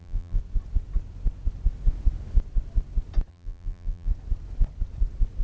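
Steady, rhythmic low thumping, several dull beats a second, with a single sharp click about three seconds in.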